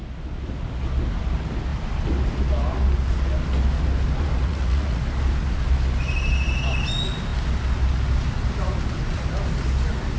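Outdoor ambience: a steady low rumble of wind on the microphone, with faint background voices. A short, high chirp sounds about six and a half seconds in.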